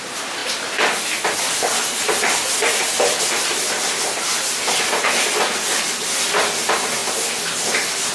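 Whiteboard being wiped clean by hand: a faint run of repeated rubbing strokes across the board's surface, starting about a second in.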